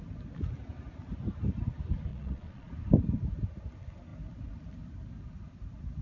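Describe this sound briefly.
Wind buffeting the microphone outdoors.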